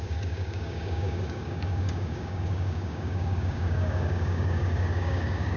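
GEK-class diesel-electric locomotive running with a steady low drone that grows louder as the train starts to move off, with a faint whine slowly rising in pitch. A couple of sharp clicks in the first two seconds.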